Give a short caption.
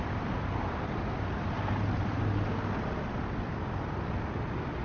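Steady low rumble of city traffic.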